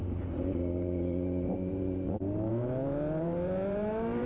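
Kawasaki Z900's inline-four engine through an aftermarket exhaust under way. It holds a steady note, dips briefly about two seconds in, then pulls up with a steadily rising note that drops sharply at the end, as on an upshift.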